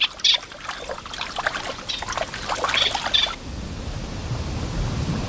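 Water splashing and dribbling in quick, irregular spatters, then an abrupt change a little over halfway through to a steady low rumble.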